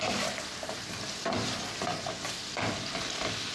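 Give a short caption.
Baby carrots sizzling in a butter, honey and orange-juice glaze in a skillet as the glaze cooks down, with a spatula scraping and knocking against the pan as they are stirred.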